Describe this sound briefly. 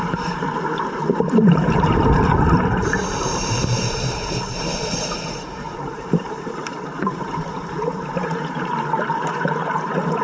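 Scuba regulator breathing heard underwater: a high hiss on each inhale through the regulator.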